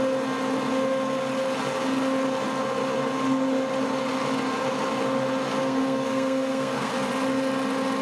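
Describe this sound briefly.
Immersion stick blender running steadily in a slow cooker of cream soap batter: a constant motor hum as the batter is blended toward trace.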